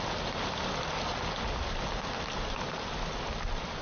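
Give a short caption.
Heavy rain pouring down steadily.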